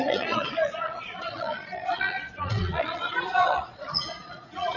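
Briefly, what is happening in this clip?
Overlapping voices and chatter from spectators and players in a gymnasium.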